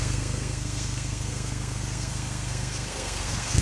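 A 2014 Mazda 3's 2.5-litre four-cylinder engine idling steadily through a MagnaFlow aftermarket exhaust (part #15297), heard at the tailpipes. Near the end the revs start to climb sharply.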